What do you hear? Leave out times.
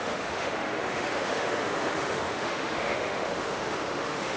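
Steady rush of running water from a partly frozen waterfall and its creek.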